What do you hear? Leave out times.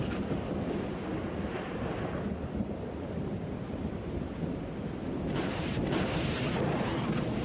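Steady rain.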